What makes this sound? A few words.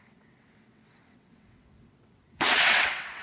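rifle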